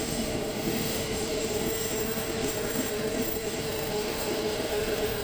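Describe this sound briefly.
Miniature turbine engine of a large radio-controlled model jet whining steadily as the jet taxis on grass.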